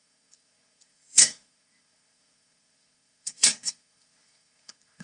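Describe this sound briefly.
Miniature circuit breaker switches snapping over with sharp mechanical clicks.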